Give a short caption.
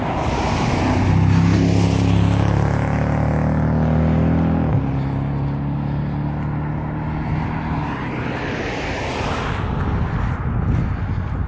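A vehicle rolling slowly along a gravel road shoulder, its engine and tyres making a continuous low rumble.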